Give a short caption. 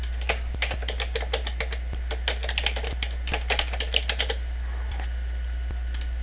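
Typing on a computer keyboard: a few separate clicks.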